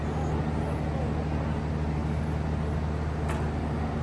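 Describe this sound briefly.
Diesel passenger train idling at a station platform: a steady low engine drone, with faint voices in the background.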